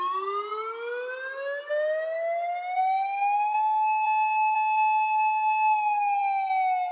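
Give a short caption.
Old-style ambulance siren wailing slowly.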